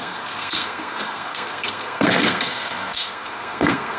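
Homemade plywood folding table being opened and set down: a loud scraping knock a little over two seconds in, then a sharp wooden knock about a second later and another near the end, as the wooden legs and top meet the paving stones.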